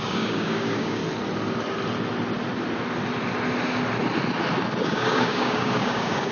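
Steady low engine drone of a passing general cargo ship, under wind rushing on the microphone.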